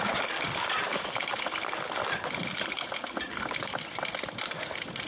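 Mountain bike rolling along a narrow dirt trail: tyre noise on dirt with many small clicks and rattles, and tall grass brushing past.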